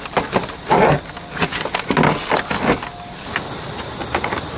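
Plastic door panel of a Suzuki Forenza being pried off the door: a quick run of knocks and clicks as its push-in retainer clips pop loose and the panel rattles, easing off after about three seconds. A steady high insect chirring runs behind it.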